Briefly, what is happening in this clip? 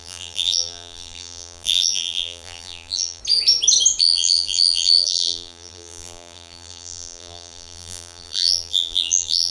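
Young caged hybrid finch singing: about ten phrases of fast, high twittering and trills, separated by short pauses.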